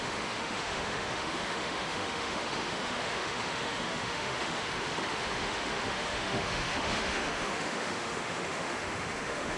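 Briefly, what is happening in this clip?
Mountain stream running over rocks and a small cascade: a steady rush of water.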